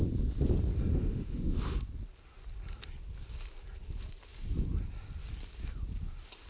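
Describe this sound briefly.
Footsteps through tall dry grass and snow as a person paces off a distance, the grass swishing against the legs, under heavy wind rumble on the microphone.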